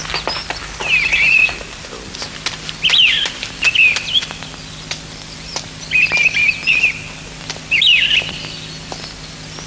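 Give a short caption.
Birdsong.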